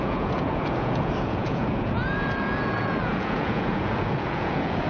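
Tornado wind in a film soundtrack: a steady, loud roar, heaviest in the low end. About two seconds in, a high, held wail rises over it for about a second.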